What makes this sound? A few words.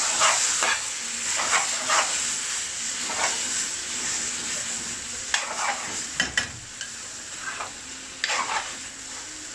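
frying pan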